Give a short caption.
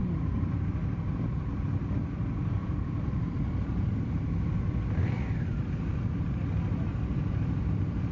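Many motorcycle engines idling together in a stationary pack, with engines revved briefly now and then.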